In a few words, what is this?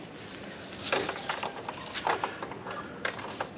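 scooter engine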